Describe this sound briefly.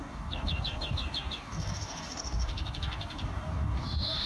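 A greenfinch singing.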